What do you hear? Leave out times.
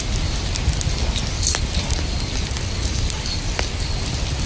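Steady rain: a continuous hiss over a low rumble, with many scattered, irregular drop ticks.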